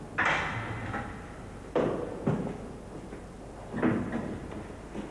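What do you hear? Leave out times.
A door being handled and shut.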